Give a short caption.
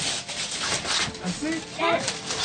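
Indistinct voices of several people talking, with a few brief sharp clicks or rustles.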